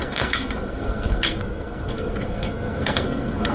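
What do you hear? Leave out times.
A hand screwdriver working the underside screws of a snowmobile's front bumper. About half a dozen light, irregular clicks and scrapes of the tool on metal and plastic.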